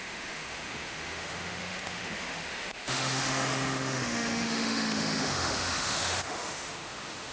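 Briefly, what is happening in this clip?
Heavy rain falling on a flooded street, with vehicles driving through standing water and their tyres throwing up spray.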